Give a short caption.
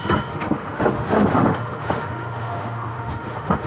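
Unboxing of a toddler's push car: cardboard flaps and plastic wrapping rustling and scraping, with irregular knocks of plastic parts against the box and tiled floor, over a steady low hum.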